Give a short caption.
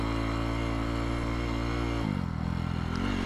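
Honda CRF250R's single-cylinder four-stroke engine running under way on a trail ride, its pitch rising and falling as the throttle is opened and closed.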